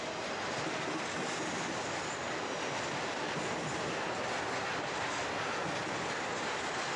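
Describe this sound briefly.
Freight train's double-stack container cars and flatcars rolling past: a loud, steady rumble and rattle of steel wheels on rail. Scattered clacks come at the rail joints, with a faint high wheel squeal over it.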